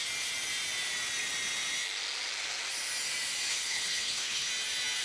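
Electric angle grinder with a cutting disc running and cutting through the fins and tubes of an aluminium air-conditioner cooling coil: a loud, steady, high-pitched grinding noise with a faint whine in it.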